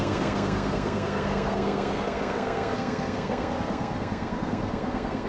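Small two-bladed helicopter flying away, its engine and rotor hum fading steadily as it moves off.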